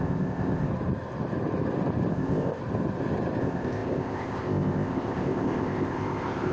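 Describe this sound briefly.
BR232 "Ludmilla" diesel locomotive running light during shunting: its Kolomna 16-cylinder diesel engine runs with a steady whine over a deep rumble.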